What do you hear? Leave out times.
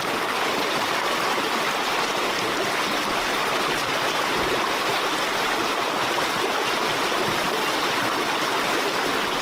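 Shallow stream running over rocks, a steady rushing babble of water.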